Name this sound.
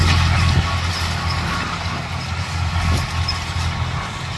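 tractor engine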